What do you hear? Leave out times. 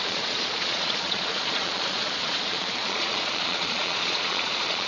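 Muddy rainwater runoff rushing down an eroded dirt gully.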